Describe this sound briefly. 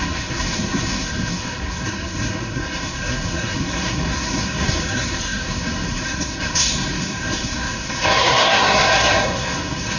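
Covered hopper cars of a Canadian Pacific freight train rolling past in a steady rumble, with a few wheel clacks and a thin steady whine.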